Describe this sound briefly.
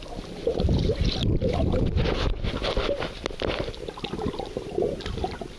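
Underwater sound from a submerged camera: water gurgling and sloshing around it, with irregular clicks and knocks.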